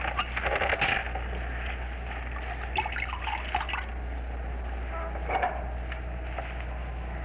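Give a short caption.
A drink being poured: liquid splashing into a glass, with several sharp clinks of bottle and glass, over a steady low hum.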